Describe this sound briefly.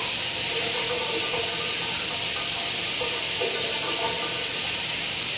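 Shower running: a steady hiss of spraying water during a drain test of the bathroom's grey-water line.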